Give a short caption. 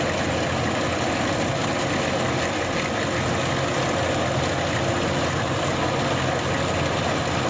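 Kubota DC105X rice combine harvester running steadily while cutting and threshing rice: the diesel engine drone mixed with the clatter of the reel, header and threshing drum.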